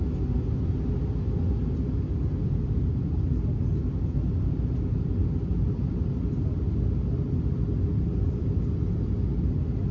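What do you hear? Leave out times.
Airbus A319-100 cabin noise in flight on approach: a steady low rumble of airflow and engine noise with a faint constant hum, unchanging throughout.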